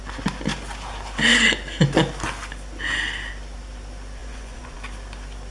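Sheets of scrapbook paper being handled and pressed on a craft table: a few light taps and rustles, with a short breathy sound from the crafter about one and a half seconds in.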